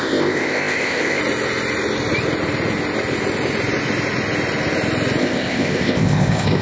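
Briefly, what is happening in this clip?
An engine running steadily.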